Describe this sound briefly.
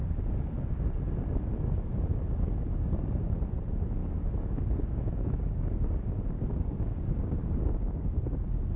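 Ford 390 FE V8 of a 1966 F250 pickup pulling under acceleration, its pitch climbing.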